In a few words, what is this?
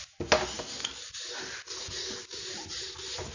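rubbing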